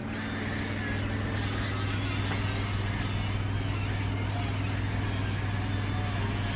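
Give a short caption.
A steady low motor hum throughout.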